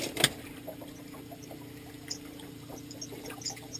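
Boat's motor running steadily at trolling speed, a low even hum, with water sounds around the hull. A single knock about half a second in.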